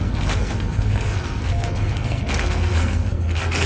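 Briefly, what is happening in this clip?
A studio strobe's light stand being handled and set up: repeated mechanical clicks and scraping of its parts, over a low steady hum.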